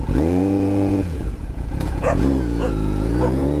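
A motorcycle engine pulling away. Its pitch rises, then holds for about a second. A couple of seconds later it runs again, dipping and rising in pitch.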